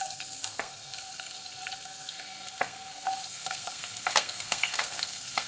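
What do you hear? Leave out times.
Chopped green chillies and onions sizzling in hot oil in a nonstick kadhai.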